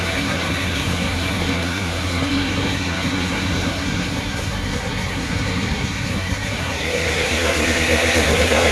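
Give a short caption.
Heavy machinery engines running steadily.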